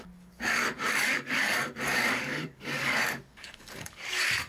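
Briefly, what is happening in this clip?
Hands handling and fitting metal plates, smooth rods and frame pieces of a DIY 3D printer kit: irregular rubbing and scraping with short clicks and knocks.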